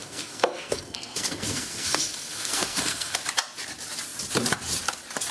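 Cardboard box and plastic packaging rustling and crinkling as wrapped chair parts are handled and pulled out, with scattered clicks, knocks and short squeaks.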